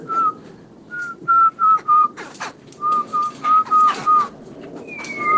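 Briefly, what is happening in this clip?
A caged songbird sings a long run of short, clear whistled notes that slide up or down, some repeated in quick series.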